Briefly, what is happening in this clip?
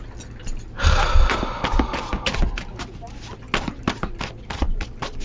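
Tarot cards being handled on a table: scattered light clicks and taps.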